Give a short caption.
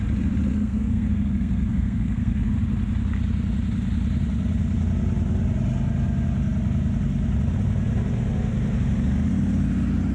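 ATV engine running steadily under way.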